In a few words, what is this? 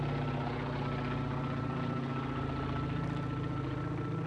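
aircraft engine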